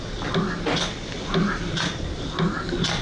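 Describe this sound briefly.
Small vertical-boiler toy steam engine running under steam: a steady rhythmic chuff and hiss of exhaust steam.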